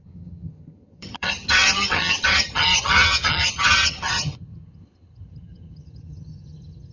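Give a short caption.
Domestic fowl calling.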